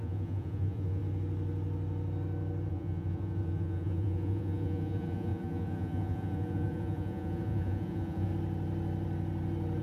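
Koenigsegg Regera's V8 engine idling steadily after being started, a low, even rumble.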